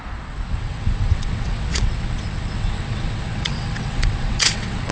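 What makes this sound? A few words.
rifle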